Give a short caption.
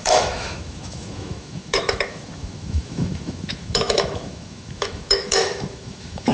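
A steel hex key clinking against the knife-clamp bolts and cutterhead of a Makita 2040 planer as the bolts are snugged down: a long string of irregular metal clinks, some ringing briefly.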